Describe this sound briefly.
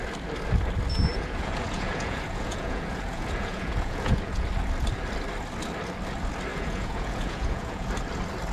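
Factor O2 road bike climbing on coarse asphalt: steady tyre and drivetrain rolling noise, with a fluctuating low rumble of wind on the microphone.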